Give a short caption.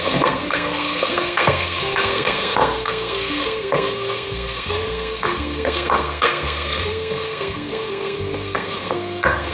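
Wooden spoon stirring and scraping onions, tomatoes and garlic frying in oil in a pressure cooker pot, a steady sizzle under irregular scrapes and knocks of the spoon against the pot.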